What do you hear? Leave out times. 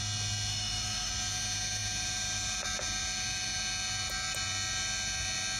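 Steady electrical hum with a faint high whine, with a few faint clicks from the instrument's rotary knob being turned.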